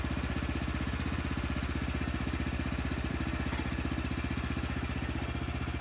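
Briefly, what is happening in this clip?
An engine running steadily at a constant speed.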